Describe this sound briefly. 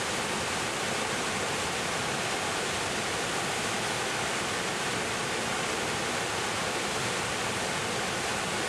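Victoria Falls, a great waterfall on the Zambezi River in heavy flow: a constant, even rushing of falling water.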